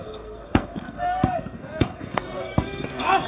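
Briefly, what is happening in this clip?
A volleyball struck by hand during a rally.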